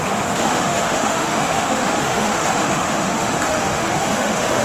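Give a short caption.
Lehigh River rushing over shallow riffles and small rapids: a steady, even rush of moving water.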